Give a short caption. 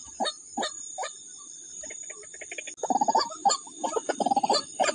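White-breasted waterhen (ruak-ruak) calling.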